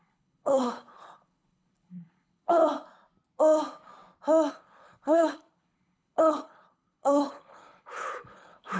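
A woman in the final stage of labour crying out in short, sharp voiced gasps, about one a second, each rising and falling in pitch, as she bears down to deliver her baby.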